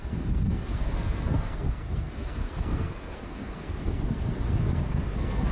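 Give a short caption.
Wind buffeting the microphone in uneven gusts, over ocean surf washing around rocks.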